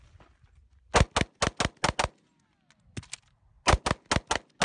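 A .40 S&W pistol firing twelve rapid shots in two strings of six, each string about a fifth of a second between shots. Between the strings is a pause of about a second and a half for the reload, with one fainter knock in it.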